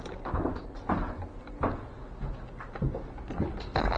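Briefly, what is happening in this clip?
Footsteps climbing stairs.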